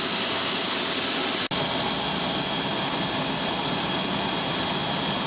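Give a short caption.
Helicopter turbine and rotor noise heard from inside the cabin.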